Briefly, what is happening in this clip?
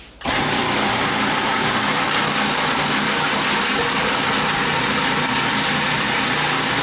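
A few short knocks.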